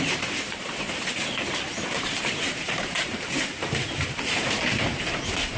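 Goats browsing leafy branches, an irregular crackle of rustling and tearing leaves with scattered clicks and taps.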